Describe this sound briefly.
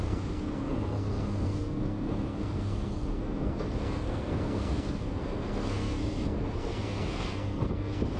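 Boat engine running steadily under way, with wind buffeting the microphone and the rush of water against the hull.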